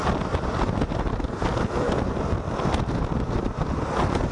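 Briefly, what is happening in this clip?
Wind buffeting the microphone, loud and steady, over a low rumble.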